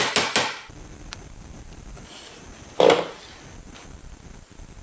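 Metal work at a bench vise on a wire mincer leg. A quick run of sharp clicks stops within the first second, then one loud knock comes about three seconds in.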